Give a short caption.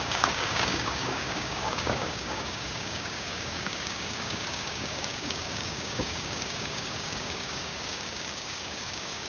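Thin mountain waterfall trickling and splashing down a rock face, with water running into a held plastic bottle.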